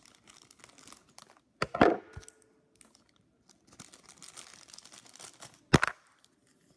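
Clear plastic toy wrapper crinkling as it is pulled open by hand. Two louder sharp tears come about one and a half seconds in and near the end.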